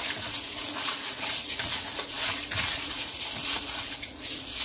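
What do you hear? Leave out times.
Gloved hand mixing raw chicken leg quarters into a wet mustard marinade in a plastic bowl: irregular squishing with light clicks and taps.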